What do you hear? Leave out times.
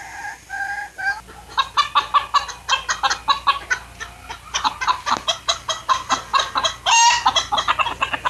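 Chickens clucking in long runs of rapid notes.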